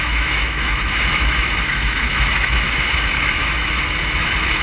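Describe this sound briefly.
Motorcycle engine accelerating up through the gears, its pitch climbing and dropping back at each of several shifts, with wind noise on the microphone building as the bike gathers speed.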